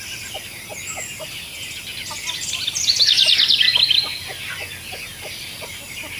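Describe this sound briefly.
A flock of young chicks peeping steadily, high-pitched.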